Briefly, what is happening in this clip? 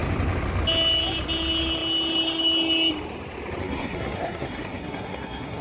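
Diesel engine of a red Zetor tractor running as it drives close past.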